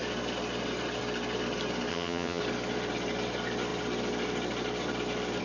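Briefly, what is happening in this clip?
Aquarium pump and filter running: a steady rush of moving water over a constant mechanical hum.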